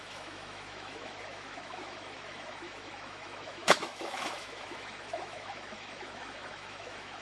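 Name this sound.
stream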